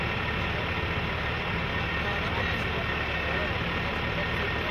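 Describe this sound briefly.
Heavy rotator tow truck's diesel engine running at a steady idle while it drives the boom's hydraulics, slowly swinging a suspended loaded cement mixer; an even, unchanging engine note with faint steady tones above it.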